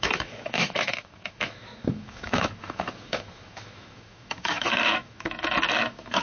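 A few sharp plastic clicks as a game disc is pried off the hub of its case and handled, then scraping and rattling near the end as the disc is pushed into the open tape compartment of a portable cassette player.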